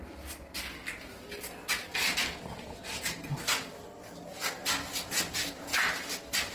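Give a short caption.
Scattered light clicks and clinks of small metal fittings or tools being handled, at irregular intervals.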